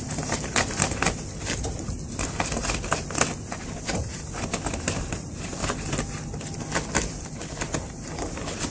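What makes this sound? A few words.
prairie dog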